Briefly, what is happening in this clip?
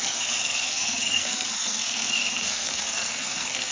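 Milwaukee cordless power tool running under load, drilling out a hole in a suspension part: a rough grinding hiss with a wavering high whine.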